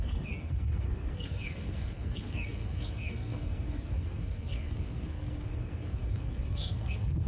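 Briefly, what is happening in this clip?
Small birds chirping, a long run of short high chirps repeating through the whole stretch, over a low steady rumble.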